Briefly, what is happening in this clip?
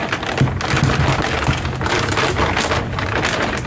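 Clear plastic vacuum-bagging film being handled and spread over breather cloth: irregular crinkling and crackling of the film.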